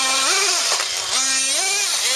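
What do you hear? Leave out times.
Traxxas Jato 3.3 radio-controlled truck's two-stroke nitro engine, revving up and down over and over as the truck is driven.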